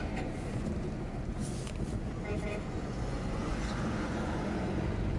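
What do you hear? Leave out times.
Car driving on a city road, heard from inside the cabin: steady engine and road rumble.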